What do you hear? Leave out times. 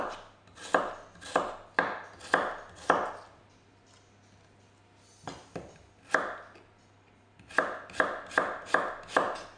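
Kitchen knife slicing a cucumber on a wooden cutting board.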